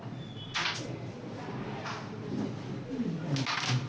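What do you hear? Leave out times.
Carrom striker flicked across the board, giving sharp wooden clacks as it strikes the carrom men.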